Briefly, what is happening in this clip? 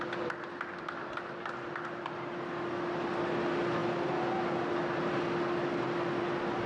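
Cupola furnace's air blower running with a steady roar and a constant hum.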